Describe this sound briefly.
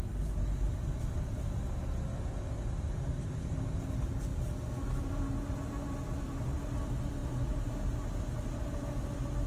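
Hyundai ix35 driving, heard from inside the cabin: low road and tyre rumble with a steady whine from the front of the car running over it. The whine remains with new front hub bearings fitted, and the mechanic suspects the transfer case.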